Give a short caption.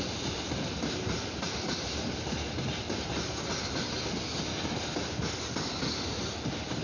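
Freight train's wagons, covered grain hoppers and tank cars, rolling past without stopping: a steady rumble with the wheels clattering over the rail joints.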